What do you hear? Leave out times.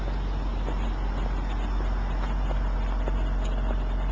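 The 2008 BMW 535i's twin-turbo straight-six idles with a steady low rumble.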